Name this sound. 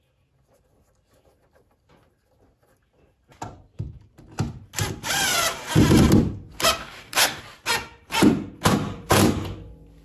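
cordless drill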